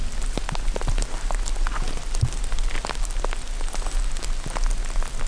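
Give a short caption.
Rain pattering on forest litter and clothing: scattered, irregular light ticks over a low steady rumble.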